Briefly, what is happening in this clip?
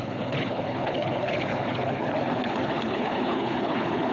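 Small engine of a motorised narrow-gauge rail lorry running as the lorry approaches and passes close.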